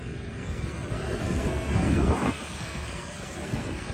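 Street traffic passing close by, one vehicle swelling up and fading about two seconds in, over a steady rumble of wind on the microphone.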